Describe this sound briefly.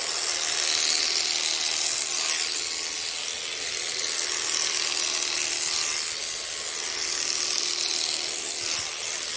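Electric shearing clippers running with a steady motor hum, their blades buzzing as they cut through thick llama fleece; the cutting noise swells and eases with each pass.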